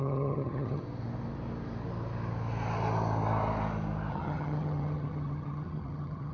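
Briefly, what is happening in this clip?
A motor vehicle driving past.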